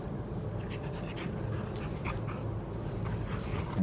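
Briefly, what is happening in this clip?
Dogs panting faintly while tugging on a rope toy.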